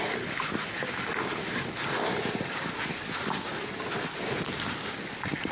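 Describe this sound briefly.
Wet squelching and the crinkle of plastic gloves as hands toss raw chicken drumsticks in an oily marinade in a glass dish, with a few sharp clicks along the way.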